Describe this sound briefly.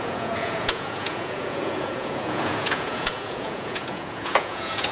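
Scattered metallic clinks and knocks of hand tools and parts being worked on a truck chassis, over a steady factory background noise.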